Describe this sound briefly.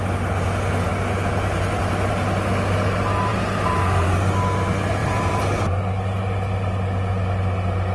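Heavy diesel earthmoving machine running.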